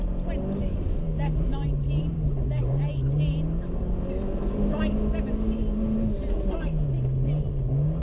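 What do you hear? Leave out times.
Car engine heard from inside the cabin, revving up and dropping back again and again as the car accelerates and slows between cones on a tight autotest course.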